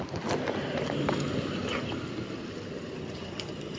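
A car passing along the street, its running sound swelling early on and then slowly fading, with a few light footsteps on the road.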